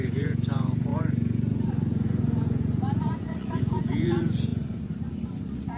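A small engine running close by, loud for about three seconds, dipping briefly, swelling again and then dropping back, with people talking over it.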